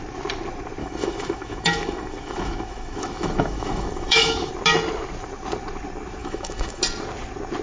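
A metal spoon stirs and turns cowpea leaves blanching in a large metal pot, with soft scraping and a few sharp, ringing clinks against the pot. The loudest clink comes a little under four and a half seconds in.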